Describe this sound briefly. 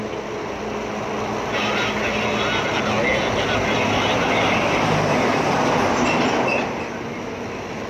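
Road traffic passing, its noise swelling and fading several times, with indistinct voices underneath.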